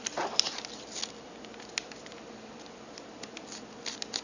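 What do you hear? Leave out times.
A sheet of lined notebook paper being folded and creased by hand.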